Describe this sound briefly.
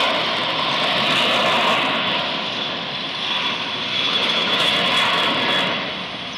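A Boeing 737 airliner's twin jet engines at takeoff power through the takeoff roll and climb-out.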